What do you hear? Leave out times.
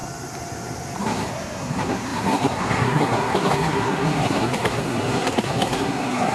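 Electric commuter train running past a railway level crossing.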